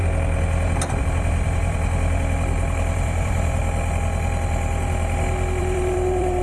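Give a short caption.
John Deere 320 skid steer loader's diesel engine running steadily, its pitch shifting now and then as the loader moves.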